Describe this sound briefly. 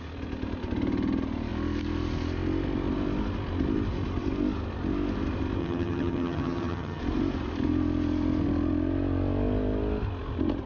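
Husqvarna enduro dirt bike engine pulling up a steep dirt climb, its pitch rising and falling as the throttle is opened and eased again and again.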